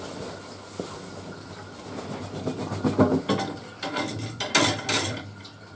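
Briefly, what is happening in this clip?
A match fishing rod being unpacked from its fabric rod sleeve: cloth rustling and rubbing.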